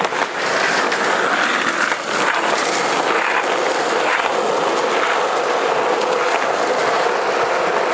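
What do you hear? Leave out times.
Skateboard wheels rolling steadily over rough asphalt, with a few sharp knocks from the board.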